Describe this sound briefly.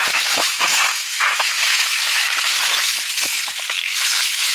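Dry corn stalks and straw crackling and rustling close by in irregular bursts.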